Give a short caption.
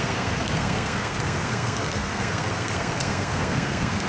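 Steady rain falling, with scattered light ticks of drops.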